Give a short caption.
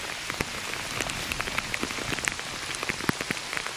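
Heavy downpour.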